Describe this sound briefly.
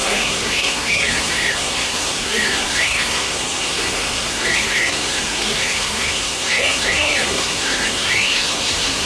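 Small birds chirping.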